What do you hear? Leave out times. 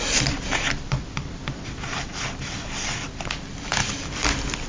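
Pages of a thick collaged paper journal being handled and turned: paper crinkling and rustling, with frequent small clicks and taps.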